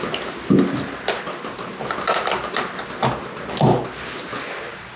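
Clicks and knocks of a shower valve trim part being pushed and snapped into place by hand, a scattered series of sharp taps with the loudest knock about four seconds in.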